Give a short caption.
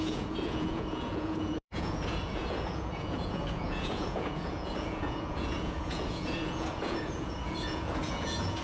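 Shoe factory floor noise: machinery running with a steady hum, and scattered clicks and clatter of work on the line.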